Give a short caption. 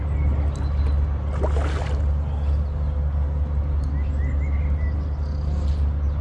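A hooked African catfish swirling and splashing at the pond surface.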